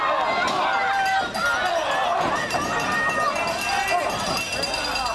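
Live crowd at a wrestling match, many voices shouting and cheering over one another without letup.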